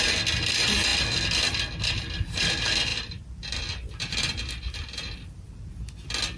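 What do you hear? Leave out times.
Legs of a lightweight aluminium camp table being adjusted and the table shifted on the ground to level it: several bouts of light metallic clinking and scraping.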